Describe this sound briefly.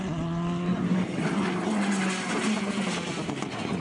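Several rally cars, one after another, their engines revving hard. The pitch climbs through quick gear changes and drops back each time the driver lifts off.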